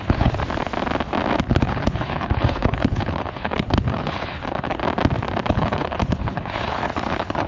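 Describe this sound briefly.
Aerial fireworks display.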